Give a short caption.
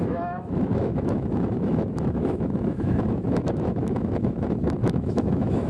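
Wind buffeting the microphone, a loud steady low rumble.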